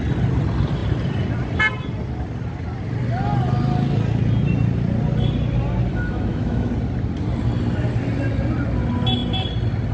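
City street traffic of motorcycles, scooters and cars passing with engines running. A short, loud horn honk comes about two seconds in, and two quick honks come near the end.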